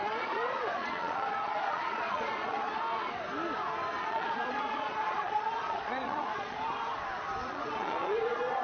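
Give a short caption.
A crowd of spectators shouting and yelling all at once, a steady din of many overlapping voices with no single voice standing out.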